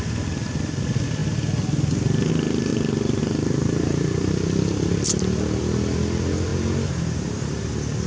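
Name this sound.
motorcycle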